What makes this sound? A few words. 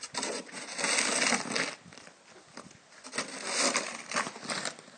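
snow shovel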